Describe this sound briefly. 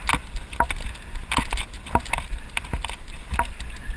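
Mountain bike rattling and clattering over rough, bumpy dirt.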